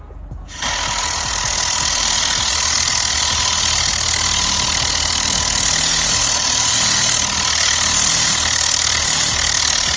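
Tornado air-powered cleaning gun blasting compressed air at car floor carpet, its solution valve opened slightly so cleaner sprays out with the air: a loud steady hiss with a low buzz underneath. It starts about half a second in and cuts off suddenly at the end.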